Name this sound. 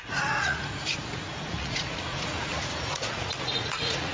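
knock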